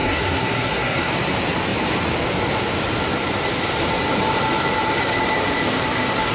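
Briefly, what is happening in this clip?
Lionel O-gauge model of the Pennsylvania S2 turbine locomotive No. 6200 running on three-rail track.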